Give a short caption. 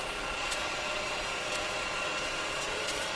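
Steady engine and generator running of a Carbon Robotics G2 laser weeder at work in the field, with several steady whining tones over the drone and a few faint sharp ticks.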